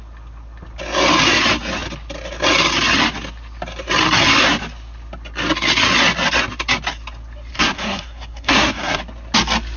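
A scraper rasping snow and ice off a car windshield, heard from inside the car through the glass: three longer strokes, then shorter, quicker ones, over a steady low hum.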